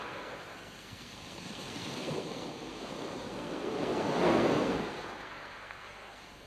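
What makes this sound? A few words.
water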